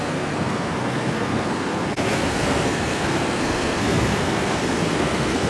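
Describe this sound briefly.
Whitewater rapids rushing steadily.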